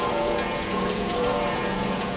Christmas Church Bells, Icy Sharp Rain, Pigeons on the Roof & The City Sounds - IN THE ATTIC DURING THE CHRISTMAS DAY
During this Christmas Day I wanted to record the Christmas Church Bells and the Rain simultaneously! I was very lucky today & I made a great "AMBISONICS RECORDING" of the Christmas Church Bells, Icy Sharp Rain, Pigeons and Sounds From The Streets. A nice long session of Christmas Church Bells (ca. 10 mins) made a great atmosphere recording. 1km distant Church Bells sounded very nice today, maybe also because of the Icy & Sharp Rain!
24 December 2021, 14:24